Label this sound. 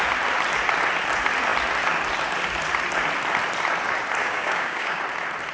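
audience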